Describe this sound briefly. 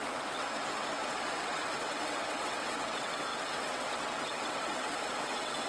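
Conventional milling machine running under load as a rotating friction stir processing tool traverses through an aluminium 5083 plate packed with silicon oxide powder: a loud, steady mechanical noise.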